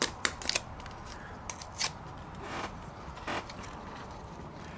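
Small paper seasoning packets handled and torn open by hand: a quick run of sharp crackles and ticks in the first second, then a few scattered ticks and short rustles.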